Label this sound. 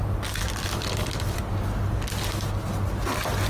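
plastic packaging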